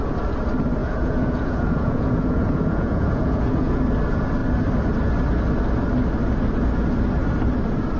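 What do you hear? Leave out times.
Helicopter in low-level flight heard from inside the cabin through an open door: the engines and rotor run at a steady drone, with a steady high whine over it.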